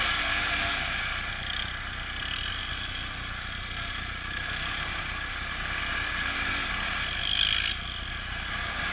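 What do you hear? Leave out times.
ATV (four-wheeler) engine running while riding a dirt trail, its pitch rising and falling a few times with the throttle, with occasional rattles and knocks from the ride over bumps.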